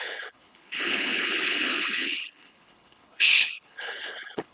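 A man's breathing, faint and close to the microphone: a long breath lasting about a second and a half, then two short breaths near the end.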